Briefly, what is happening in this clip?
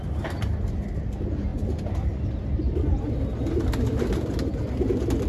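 Domestic pigeons cooing in and around their loft, with scattered sharp clicks throughout.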